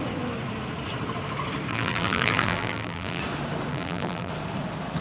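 Steady noise of a vehicle on the move, engine and road noise heard from aboard, swelling briefly louder about two seconds in.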